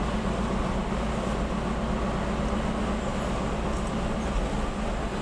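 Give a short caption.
Bus engine running steadily at cruising speed with a low drone, mixed with tyre and road noise, heard from inside the cabin.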